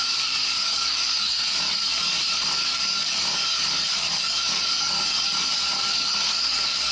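Home-made CNC milling machine with a 10 mm carbide end mill spinning at 4000 rpm, boring a pocket in an aluminium block: a steady machining whine over a constant high hiss.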